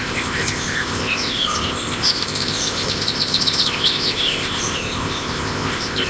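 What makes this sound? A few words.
birds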